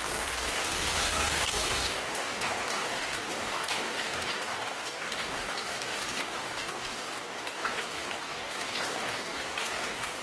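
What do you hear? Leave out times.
Rain falling steadily, with many separate drop ticks.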